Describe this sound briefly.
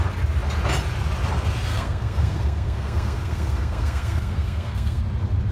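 Loaded coal hopper cars rolling past close by: a steady low rumble of steel wheels on the rails, with a few sharp knocks.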